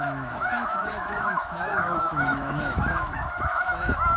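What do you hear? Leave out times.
Dense, continuous chorus of many snow geese calling at once, a tangle of overlapping honks with no break.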